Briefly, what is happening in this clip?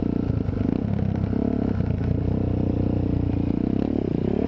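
Small dirt bike engine running close by as it rides over bumpy grass, revving up and down.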